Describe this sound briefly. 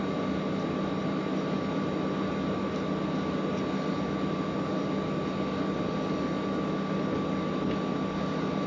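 Steady mechanical hum from a running machine: a low drone and a thin, high whine, both held at constant pitch, over an even hiss.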